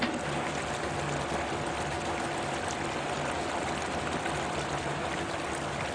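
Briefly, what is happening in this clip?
Drainage pump discharge: muddy water rushing steadily down a channel in the mud over a steady machine hum.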